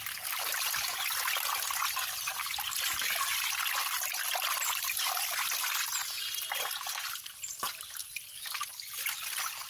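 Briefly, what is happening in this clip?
Wet mud and water squelching, trickling and dripping while stinging catfish are grabbed by hand from liquid mud and handled in a crate, a steady stream of many small wet clicks and crackles.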